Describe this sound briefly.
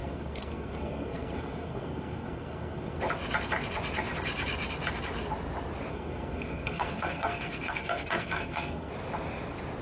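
A bronze bore brush on a brass rod is scrubbed back and forth in the chambers of an 1851 Navy revolver's steel cylinder, in several short bouts.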